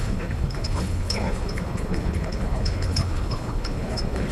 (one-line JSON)
{"title": "Via di Cavana, Trieste, Italy - outside coffee bar ambience", "date": "2013-09-07 16:15:00", "description": "afternoon ambience in front of a typical coffee bar\n(SD702, DPA4060)", "latitude": "45.65", "longitude": "13.77", "altitude": "14", "timezone": "Europe/Rome"}